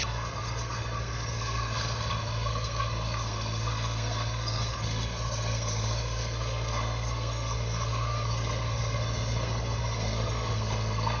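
Heavy diesel engine of earthmoving machinery running steadily at constant speed, a deep even drone with no revving.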